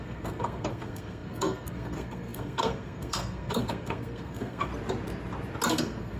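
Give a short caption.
Irregular light metal clicks and taps as a steel pin is worked into the mower deck's mounting linkage on a John Deere 110 lawn tractor.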